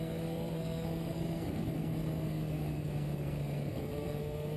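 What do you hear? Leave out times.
Suzuki GSX-R750 inline-four engine running at a steady road speed, its pitch dipping and climbing back a few times, under a heavy rush of wind and road noise at the side fairing.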